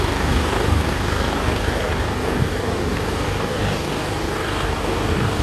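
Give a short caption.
Mercedes Actros 2545's straight-six diesel engine idling steadily, with a few soft low thumps along the way.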